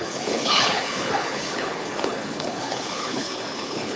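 Indistinct hubbub of children's and audience voices in a school gymnasium, with a high child's voice rising above it about a second in.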